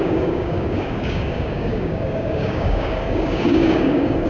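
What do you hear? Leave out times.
A steady rumbling din of an ice rink during play.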